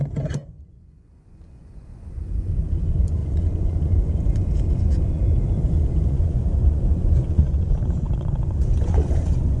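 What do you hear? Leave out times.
Steady low rumble of wind buffeting an action camera's microphone.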